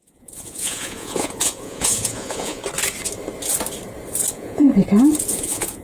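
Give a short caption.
Aluminium foil crinkling and rustling in a run of short crackly bursts as paper craft pieces are handled and moved about on it.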